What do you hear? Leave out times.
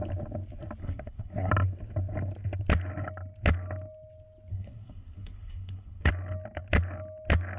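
Paintball marker firing.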